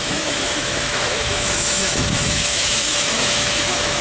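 Steam hissing from the LNER Peppercorn A1 Pacific no. 60163 Tornado as it moves off: a steady hiss that swells slightly about halfway through.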